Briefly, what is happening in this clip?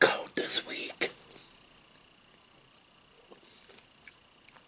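Close-miked eating.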